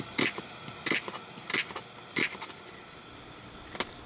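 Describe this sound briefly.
Kitchen knife slicing a green onion on a small wooden cutting board: sharp, irregular knocks of the blade hitting the wood, in short runs with pauses between.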